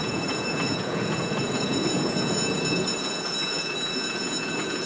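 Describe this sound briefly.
Miniature ride-on steam railway train running along the track, its wheels rumbling on the rails.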